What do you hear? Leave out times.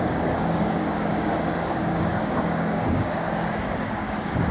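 Class 158 diesel multiple unit's underfloor diesel engines running with a steady drone as the train pulls away, slowly fading.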